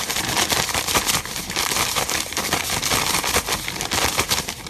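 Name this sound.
plastic bag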